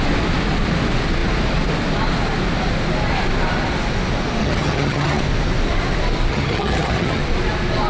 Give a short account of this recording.
Walking through the small alley, Then went into the MRT station, Traffic Sound